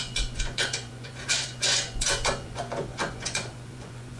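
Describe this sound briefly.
Small steel bolts, nuts and washers clicking and clinking as they are handled and threaded by hand to bolt steel cart legs onto a steel panel.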